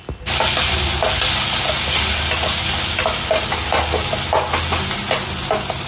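Tomato and onion masala sizzling as it fries in an enamel pot, stirred with a wooden spatula that scrapes and knocks irregularly against the pot. The sizzle starts abruptly about half a second in.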